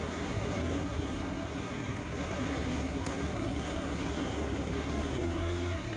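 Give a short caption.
Off-road buggy engine running over rough dirt track, its pitch rising and falling again and again as it speeds up and eases off.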